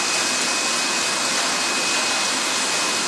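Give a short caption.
Chocolate-biscuit depositor line with biscuit feeder and press running, a loud steady machine noise with a thin high whine that comes and goes.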